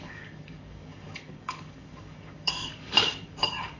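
Metal chopsticks clinking and scraping against a bowl of ramen: a couple of faint taps, then a quick run of about five sharper clinks with a short ring near the end.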